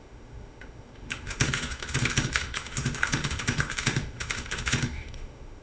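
Typing on a computer keyboard: a fast, faint run of key clicks that starts about a second in and stops about a second before the end.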